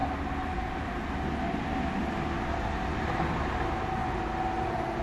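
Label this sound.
rumble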